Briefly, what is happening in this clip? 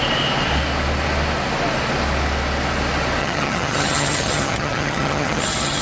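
Fire engine's diesel engine running steadily.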